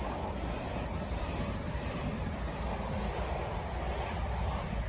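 Two coupled Class 444 Desiro electric multiple units passing close by at speed: a steady rumble and rush of wheels on rail.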